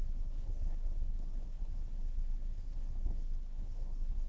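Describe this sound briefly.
A steady low rumble.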